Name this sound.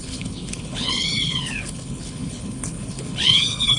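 kitten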